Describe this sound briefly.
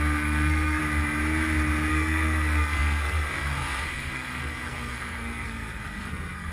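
Snowmobile engine running as the sled travels over packed snow.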